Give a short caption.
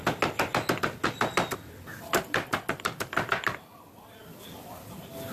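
Pestle pounding garlic cloves and green chillies in a stone mortar.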